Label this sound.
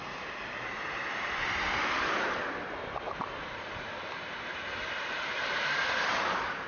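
car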